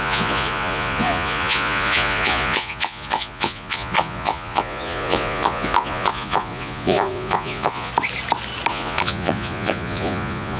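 Pestle pounding in a small stone mortar: a steady run of sharp knocks, about three a second, starting about one and a half seconds in and stopping near the end.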